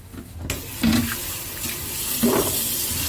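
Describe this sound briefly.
Kitchen tap running into a stainless steel sink as a glass shelf is washed and rinsed, with knocks and clatter from the shelf being handled against the sink. The clatter comes first.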